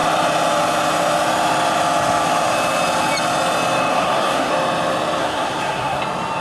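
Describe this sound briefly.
Tractor engine running steadily under load while pulling a ditcher blade through soil.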